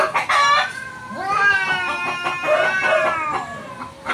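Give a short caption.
Two cats yowling at each other in a standoff before a fight: long, drawn-out calls that waver up and down in pitch, overlapping, with a couple of harsher cries.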